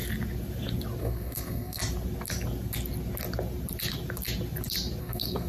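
A child biting into and chewing a mouthful of cheesy pizza-boat bread, with a run of short, crisp mouth clicks and crunches.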